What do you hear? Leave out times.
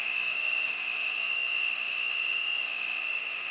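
Electric hand mixer running steadily, its beaters shredding boiled chicken breasts in a bowl: a high motor whine whose pitch wavers slightly, with a few faint knocks.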